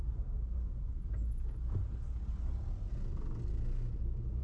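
A car driving slowly along a city street: a steady low rumble of engine and road noise.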